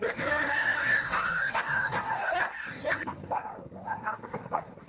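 A dog barking and yelping at a stuffed toy tiger. About three seconds in the sound changes to shorter, separate barks over a steady low drone.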